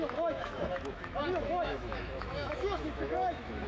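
Several voices shouting and calling out across an open football pitch, overlapping and not clearly worded: players and coaches calling during play.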